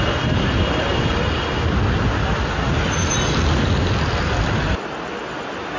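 Loud, uneven low rumbling noise that cuts off suddenly about four and a half seconds in, leaving a quieter hiss.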